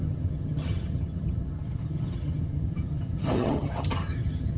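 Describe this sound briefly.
Glass pasta sauce jars clinking against each other and the wire shopping cart as they are taken off the shelf and loaded in: a dozen or so sharp, irregular clinks over a steady low hum.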